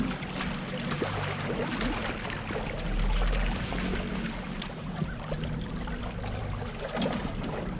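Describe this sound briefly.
River water washing and trickling against a small fishing boat, with a faint steady low hum underneath and a few light knocks.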